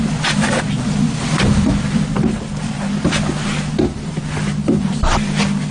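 Scattered soft clicks and taps in a small room over a steady low hum, with a louder click a little past the middle and a dull thump about three-quarters of the way through.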